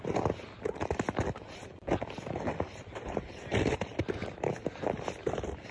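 Footsteps crunching in snow on lake ice, a step roughly every half second, as someone walks steadily across.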